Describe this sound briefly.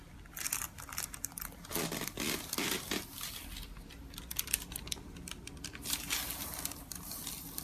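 Soft rustling and rubbing of a chiropractor's hands against a patient's neck, skin and clothing during hands-on neck work on a treatment table.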